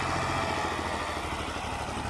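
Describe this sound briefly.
Fiat tractor's diesel engine running steadily under load while pulling a rear leveling blade through sand.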